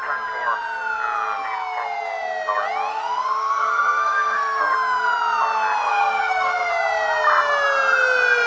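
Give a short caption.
Emergency vehicle sirens, two at once.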